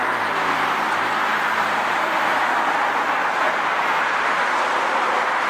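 Steady noise of heavy expressway traffic. The departing CTA 5000-series rapid transit train fades out within about the first second.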